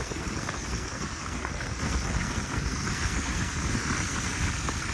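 Steady rain falling, heard as an even hiss, over a constant fluttering low rumble.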